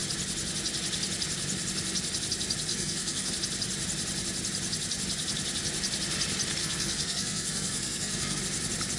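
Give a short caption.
AutoGyro MTOsport autogyro's engine and pusher propeller running steadily in flight, heard from the open cockpit with loud wind noise rushing over the microphone.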